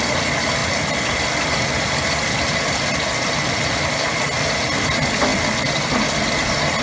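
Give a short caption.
Maytag Commercial Technology front-load washer (MHW5630HW) running its wash cycle, the drum tumbling a load of plushies.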